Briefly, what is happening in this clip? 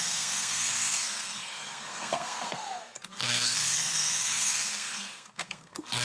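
Table saw blade running and crosscutting a block of sapele in repeated passes to waste out a notch.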